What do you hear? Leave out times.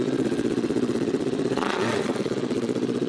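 Kawasaki Ninja parallel-twin motorcycle engine idling through an aftermarket exhaust.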